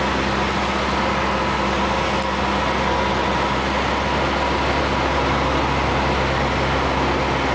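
Engine and propeller of a single-engine Cessna running steadily in flight, heard inside the cabin as a constant drone mixed with rushing air.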